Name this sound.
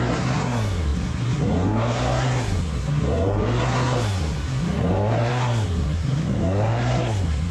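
UTV engine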